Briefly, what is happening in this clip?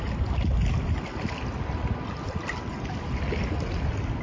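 Swimming-pool water sloshing and trickling close to the microphone, with wind buffeting the mic.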